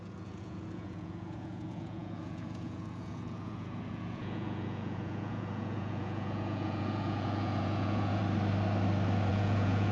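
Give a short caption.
Kubota diesel engine of a KOVO EW400DST engine-driven welder generator running at a steady speed.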